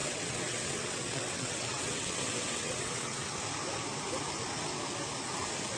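A tall jet of water shooting up out of the ground and crashing back down in heavy spray, a steady rushing noise.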